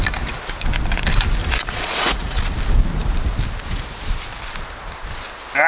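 Wind rumbling on the microphone, with scattered sharp clicks and crackles in the first two seconds or so from a small birch-bark kindling fire and twigs being handled.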